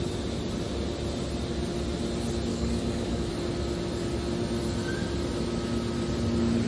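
Hydraulic metal shear baler running: a steady mechanical drone from its hydraulic power unit with a steady hum that grows a little louder near the end. A few short high squeaks come in during the second half.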